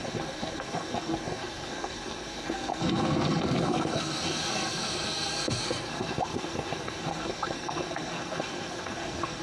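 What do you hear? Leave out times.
Scuba diver breathing underwater.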